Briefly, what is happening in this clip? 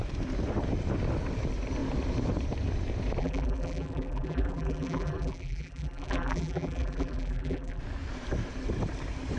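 Wind rushing over the microphone with a steady rumble and rattle of tyres and bike while riding a mountain bike down a trail.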